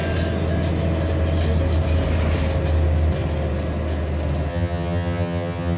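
Steady road and engine rumble heard from inside the cab of a vehicle driving on a highway, with a faint steady whine over it. The low rumble eases slightly about three seconds in.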